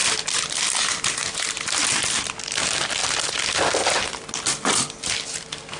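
Clear plastic bags holding Gunpla model-kit runners crinkling as they are handled. The crinkling is busiest in the first half and thins to scattered crackles later.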